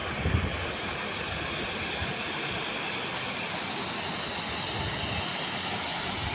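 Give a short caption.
Steady rushing of a waterfall whose thin streams fall into a rock pool.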